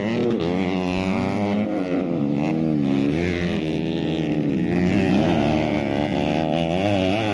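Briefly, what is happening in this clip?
Several motocross dirt bike engines running and revving on a dirt track, their pitch repeatedly rising and falling as the riders open and close the throttle, with more than one bike heard at once.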